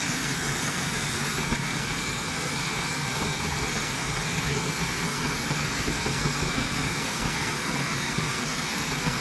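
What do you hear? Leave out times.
Oxy-fuel cutting torch on a Victor DC2400 duplicator hissing steadily as its oxygen jet cuts through 4-inch-thick metal plate.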